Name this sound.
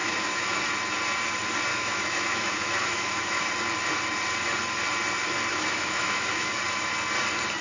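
electric motor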